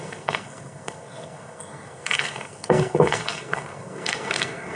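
Chopped peanuts being scattered by hand over a dessert in a glass baking dish: scattered light clicks and ticks, with a pair of louder knocks about three seconds in.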